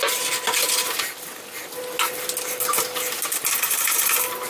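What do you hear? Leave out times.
Irregular clinks and knocks of a heavy cast-iron milling machine accessory being handled and turned over, with a faint steady hum that comes and goes.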